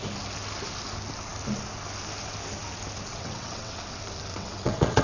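Food sizzling steadily as it fries in a pot. About four and a half seconds in, a quick run of clatters and clinks as the slotted spoon stirring it knocks against the pot.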